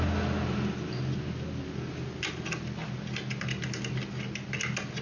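Light, irregular metallic clicks of a 7 mm open-end wrench working the mounting bolt of a portable sewing machine's motor as it is tightened. The clicks come more often in the second half, and a faint low hum fades out about half a second in.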